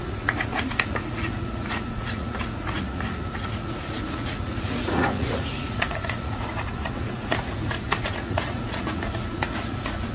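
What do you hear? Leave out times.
Irregular light plastic clicks and taps from hands handling DJI FPV Goggles V2 and screwing its antennas on, with a couple of soft rustles.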